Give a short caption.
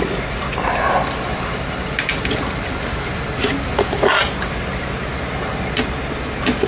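A metal 5.25-inch drive bracket and its mounting screws being handled: scattered light metal clicks and clinks.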